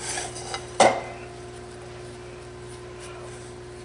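Hands kneading a sugar-and-condensed-milk dough in a bowl: soft rubbing and pressing, then one sharp knock against the bowl about a second in. After that only a faint steady hum.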